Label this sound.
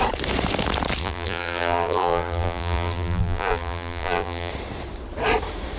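breathing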